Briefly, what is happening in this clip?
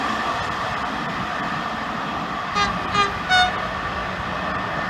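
Electric-hauled intermodal freight train passing close at speed.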